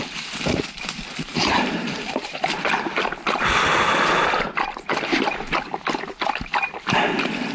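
Movement through dry leaves and undergrowth: irregular crunching and snapping, with a longer, louder rustle about three and a half seconds in.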